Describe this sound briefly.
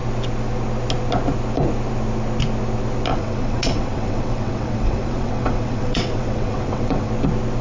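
Hand screwdriver turning screws into the aluminium gear-housing cover of a Makita 9227C polisher.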